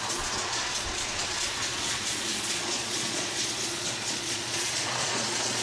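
N scale model trains running on the layout: their wheels click rapidly and evenly over the rail joints, over a low steady hum. The clicking grows louder about five seconds in, as a train comes closer.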